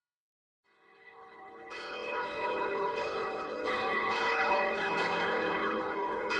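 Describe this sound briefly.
Church bells pealing: several bells struck in turn, their ringing tones overlapping.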